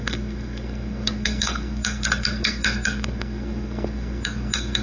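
Metal spoon clinking against a glass bowl while beating a raw egg: a quick run of light clicks, about five or six a second, starting a second in, then three more near the end.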